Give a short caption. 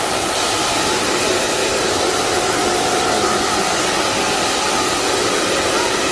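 Hand-held hair dryer running steadily, blowing air through damp hair as it is dried and styled by hand.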